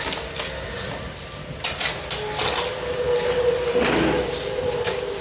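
Light knocks and clicks of a tin can toy hanging from a doorknob as a cat paws it against the door, with one louder thud about four seconds in.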